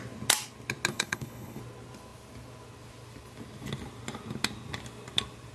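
Light clicks and taps from handling groceries and the phone: a quick run of clicks about half a second in, then a few scattered clicks later.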